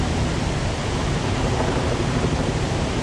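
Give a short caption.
Zambezi River white water rushing over rocks in steady, unbroken noise.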